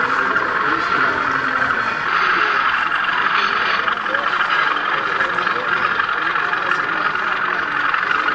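Steady hubbub of many people talking in a busy exhibition hall, with no single voice standing out.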